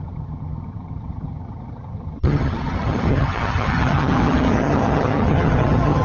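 Motorway traffic noise: a steady low rumble, then, after an abrupt cut about two and a half seconds in, much louder road and wind noise of vehicles moving at speed, with a faint engine hum.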